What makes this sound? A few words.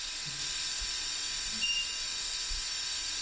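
hiss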